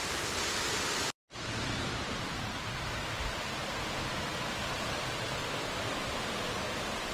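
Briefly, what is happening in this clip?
Rushing river water, a steady even hiss.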